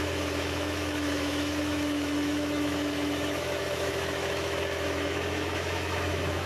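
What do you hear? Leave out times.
Menck M260 cable dragline's engine running steadily under working load as the bucket is hoisted and dragged.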